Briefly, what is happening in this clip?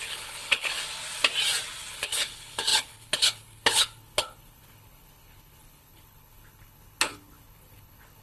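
Ground spice paste sizzling in oil in an aluminium wok while a metal spatula stirs it, frying until cooked and fragrant.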